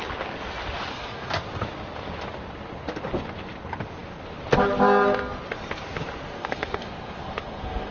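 Steady road noise inside a moving car on a wet road, with a car horn sounding once, under a second long, about four and a half seconds in.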